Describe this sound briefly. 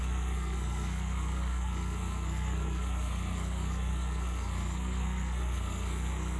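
Lincoln engine-driven welder's engine running steadily under welding load.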